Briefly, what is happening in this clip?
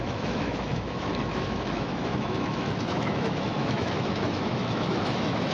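Potato processing line machinery running: electric gear motors and conveyors give a steady mechanical rattle and hum, with scattered knocks as potatoes tumble through the stainless steel machines.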